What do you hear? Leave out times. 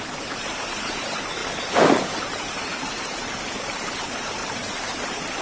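Running stream water.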